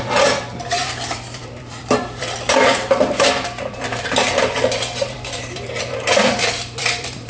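Stainless steel tableware clanking: scissors, a steel tray and a steel lid knocked together in a run of separate clanks, some of them ringing briefly. A steady low hum runs underneath.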